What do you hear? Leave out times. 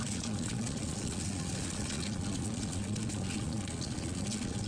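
Stuffed tofu puffs frying in hot oil in a wok: a steady sizzle with many small crackles, over a steady low hum.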